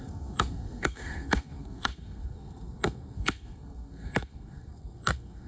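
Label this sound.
knife batoning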